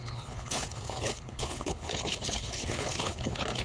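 Plastic bag crinkling and rustling on and off as it is handled, with a steady low rumble underneath.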